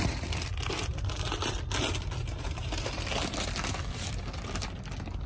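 Plastic saree packaging and a paper catalogue sheet crinkling and rustling as they are handled, with a few sharper crackles in the first two seconds.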